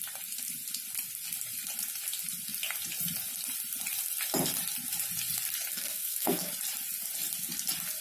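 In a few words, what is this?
frying food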